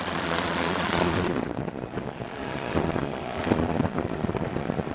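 Side-by-side UTV engine running as the machine drives off across gravel. About one and a half seconds in, its steady hum gives way to a jostling rumble and wind buffeting the microphone.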